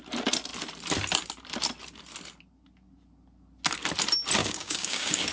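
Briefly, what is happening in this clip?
Brass plumbing fittings clinking and clattering against each other as hands rummage through a plastic tote full of them.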